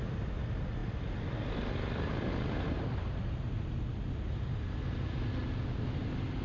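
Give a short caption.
KTM 1290 Super Adventure's V-twin engine running steadily at riding speed, mixed with heavy wind rumble on the microphone.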